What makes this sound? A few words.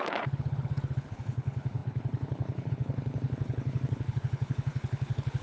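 vehicle engine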